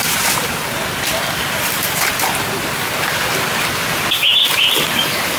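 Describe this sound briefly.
Light rustling and scattered small clicks from jackfruit being handled and set into a woven bamboo basket on leaf litter.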